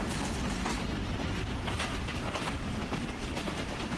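Passenger train running at speed, heard from an open carriage window: a loud, steady rumble with wheels clattering over the rails as it crosses a road bridge.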